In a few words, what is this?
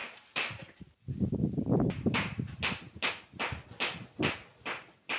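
knocking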